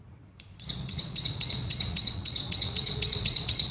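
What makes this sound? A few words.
plain prinia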